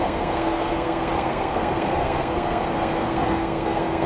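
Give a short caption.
Running noise heard inside a resistance-controlled JR electric multiple unit, which the uploader takes for a 413 series, while it travels through a tunnel. A steady, loud rumble, with a held motor tone that fades in and out.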